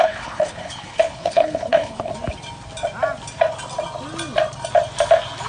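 A livestock bell clanking irregularly, about two strikes a second, with faint short animal calls underneath.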